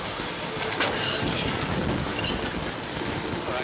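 A sharp mechanical knock about a second in, with a few lighter clicks and rattles, from a Slingshot ride's two-seat capsule as it settles at its loading platform at the end of the ride.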